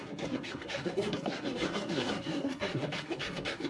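Wooden drawer front being rasped down along its top edge by hand in rapid back-and-forth scraping strokes, trimming it to widen the gap between drawers.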